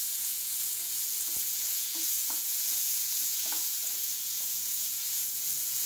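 Masala-coated chicken gizzards sizzling in oil in a non-stick pan as a spatula stirs them. A steady high hiss of frying runs under short scrapes of the spatula against the pan.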